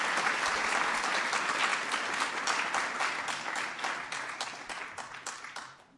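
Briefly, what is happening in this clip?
A large audience applauding.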